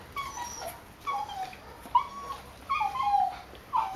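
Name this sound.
puppy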